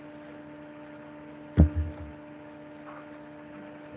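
Steady electrical hum with a few fixed tones, broken a little under two seconds in by a sudden low thump and two quicker, weaker knocks after it.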